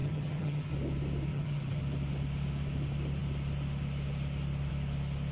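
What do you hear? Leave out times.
Engine of a small wooden motorboat running steadily under way, a constant low drone that does not change pitch.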